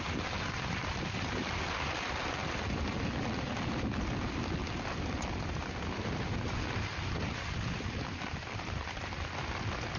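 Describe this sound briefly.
Birds chirping with short high calls over a quiet background.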